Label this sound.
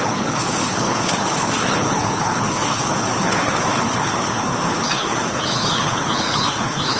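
insect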